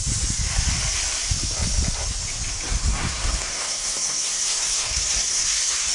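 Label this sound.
garden hose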